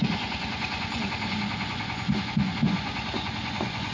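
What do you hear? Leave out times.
A motor engine running steadily.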